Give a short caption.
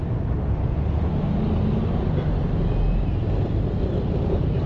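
Tricycle's motorcycle engine running in city street traffic.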